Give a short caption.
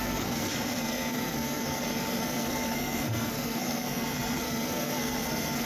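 Steady mechanical hum of powered workshop machinery, holding several steady tones.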